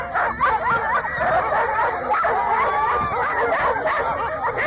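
Many harnessed sled dogs barking, yipping and howling all at once, a continuous excited din of overlapping calls sliding up and down in pitch, the clamour of teams hitched and waiting to run.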